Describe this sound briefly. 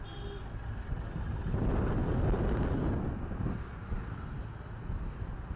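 Road and engine noise heard inside a moving car.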